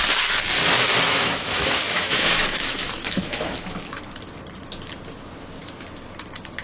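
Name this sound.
plastic wrapper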